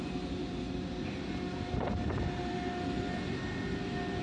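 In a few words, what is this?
machinery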